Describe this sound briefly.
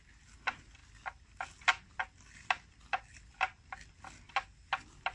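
Water buffalo tearing off grass as they graze.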